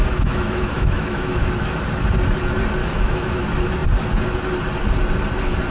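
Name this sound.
background noise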